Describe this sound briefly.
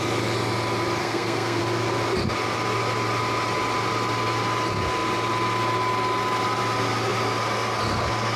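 Longer laser engraver with its Ruby 2 W pulsed infrared module engraving plastic.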